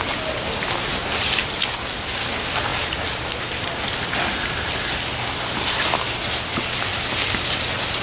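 Wild hog rooting and feeding in dry grass: irregular rustling and crackling of grass stems, with a few short sharp clicks, over a steady background hiss.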